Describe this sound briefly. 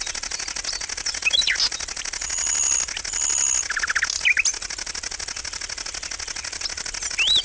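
Songbirds chirping and calling in short, scattered phrases.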